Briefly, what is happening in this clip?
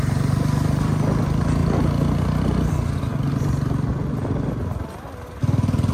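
Royal Enfield Bullet 350's single-cylinder engine running loud through an aftermarket shot-bottle silencer as the bike is ridden at steady throttle.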